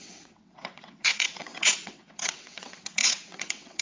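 Socket ratchet clicking in short runs on an electric scooter's rear axle nut as the nut is worked loose; sharp, irregularly spaced clicks starting about a second in.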